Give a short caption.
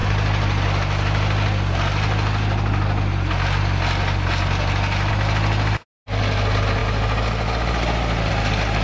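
Off-road jeep's engine running hard and steady as it climbs a steep, rocky track.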